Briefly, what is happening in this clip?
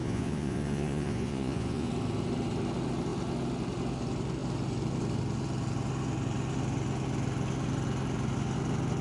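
Small engine of a Mikasa walk-behind double-drum roller running steadily.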